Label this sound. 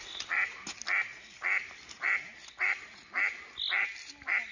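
duck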